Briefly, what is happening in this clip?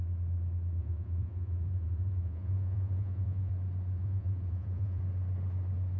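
Class 142 Pacer diesel railbus heard from inside its passenger saloon while under way: the underfloor diesel engine and running gear make a loud, steady low drone.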